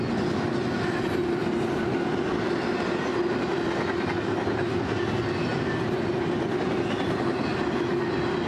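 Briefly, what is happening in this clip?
Double-stack intermodal freight train's loaded well cars rolling past, steel wheels on rail making a loud, even rolling noise with a steady hum under it.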